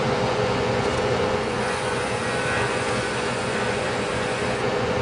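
Trautman router running steadily, its spinning bit grinding the edge of the hole in the end of a prosthetic socket's lock to smooth and round it over. A steady motor hum with a high grinding hiss that comes and goes as the bit bites the plastic.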